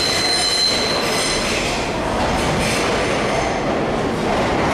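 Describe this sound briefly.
New York City subway train coming into an underground station.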